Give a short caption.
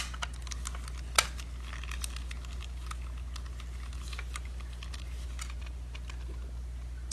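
Small clicks and taps of a screwdriver working screws on a metal hard-drive mounting plate.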